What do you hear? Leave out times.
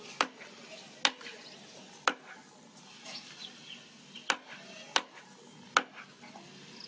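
Large kitchen knife chopping raw chicken feet against a wooden chopping block: about eight sharp chops at irregular intervals.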